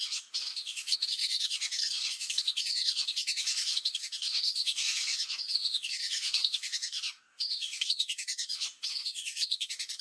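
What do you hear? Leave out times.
Whistling ducks (belibis) calling as a flock, many high whistles and chirps crowding over one another.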